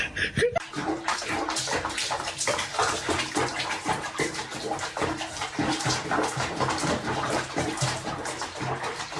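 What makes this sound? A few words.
bath water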